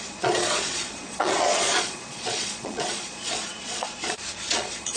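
Spatula scraping and stirring dry-roasting sesame seeds around a pan: a run of irregular scraping, rustling strokes as the seeds slide over the metal.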